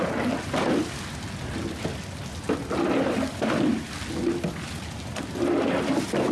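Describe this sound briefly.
Floodwater on a paved patio sloshing and splashing in repeated, irregular bursts as it is scooped and shoved along with a long-handled dustpan and broom. A steady hiss of rain runs under the splashes.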